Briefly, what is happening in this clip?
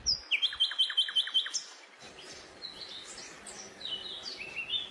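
Small songbirds chirping and singing in several passages that change abruptly.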